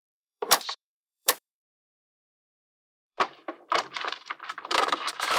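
Small magnetic balls snapping and clicking together. Two sharp clicks come in the first couple of seconds, then a dense rattling clatter of many balls starts about halfway through and grows loudest near the end.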